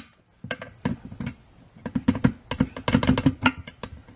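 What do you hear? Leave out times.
Screwdriver prying and knocking against an ATV wheel's metal rim as the tire is worked off it.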